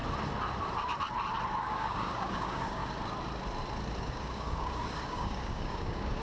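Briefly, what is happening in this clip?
Go-kart engine heard onboard at full throttle, its pitch rising slowly as the kart accelerates along a straight.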